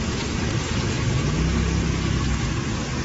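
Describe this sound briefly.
Low rumble of distant motor traffic.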